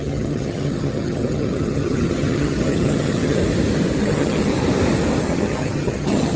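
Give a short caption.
Ocean surf breaking and washing up a sandy beach.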